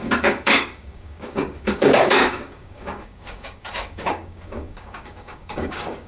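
Handling noise from a carbon fiber trunk lid and wing parts being moved on a cloth-covered bench: a string of knocks and clunks, with a louder scraping clatter about two seconds in.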